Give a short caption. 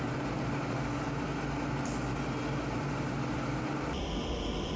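Hurricane-force wind blowing hard and steadily, with rain, in several clips joined by abrupt cuts. A low steady hum runs under the wind in some of the clips.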